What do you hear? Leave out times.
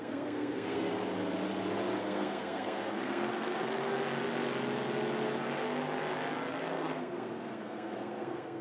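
Street stock race cars' V8 engines running as a line of cars passes on a dirt oval, the engine pitch rising and falling.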